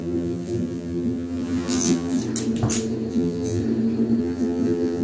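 A dog scrambling off a person's lap and walking away across a rug, with a few light sharp clicks and rustles about two to three seconds in, over a steady low hum.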